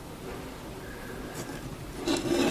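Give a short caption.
A small unglazed Native American clay bowl scraping against the wooden desktop and rubbing in the hand as it is handled and lifted.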